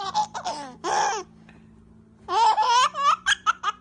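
A person laughing in two high-pitched bouts, the second breaking into quick short bursts of laughter near the end.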